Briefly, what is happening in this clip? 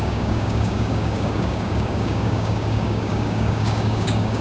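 Isuzu KL-LV280N1 city bus under way, heard from inside the cabin: a steady low engine drone over road rumble, with a few light rattles and clicks.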